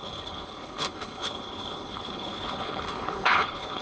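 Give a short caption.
Crickets chirring steadily at a high pitch, with three sharp knocks.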